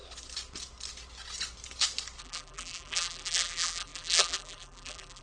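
Foil trading-card pack wrapper crinkling and tearing as it is handled and opened, a dense run of crackles with sharper ones about two, three and four and a half seconds in.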